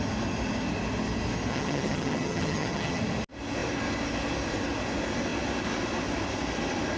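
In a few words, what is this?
freight train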